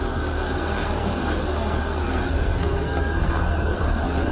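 Steady mechanical rumble and hiss of aircraft machinery running on the airfield, with faint steady high-pitched whine tones and a low fluttering rumble of wind on the microphone.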